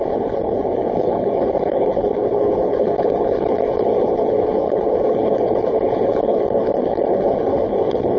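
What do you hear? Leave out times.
Car engine and road noise heard from inside the cabin while driving.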